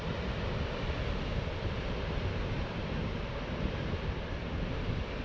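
Strong wind buffeting the microphone, a steady rumbling rush, with ocean surf breaking against the cliffs below.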